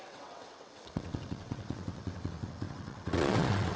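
Yamaha Exciter's single-cylinder, four-valve, liquid-cooled engine. About a second in it begins running with uneven low pulses, and near the end it is revved loudly.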